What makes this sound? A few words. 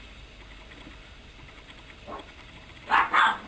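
puppy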